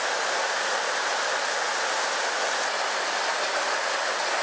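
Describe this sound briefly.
Heavy rain pouring down in a steady, loud hiss.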